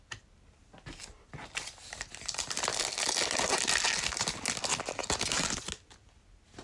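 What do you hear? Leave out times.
Foil wrapper of a 2021 Donruss Football trading card pack being torn open and crinkled by hand. After a few light clicks.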